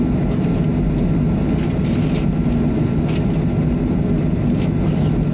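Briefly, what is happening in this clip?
Cabin noise of a Boeing 737-500 taxiing: the steady hum of its CFM56 engines at taxi power and the cabin air.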